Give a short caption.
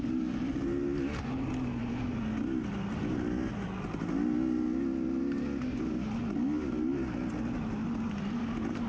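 A racing engine running hard.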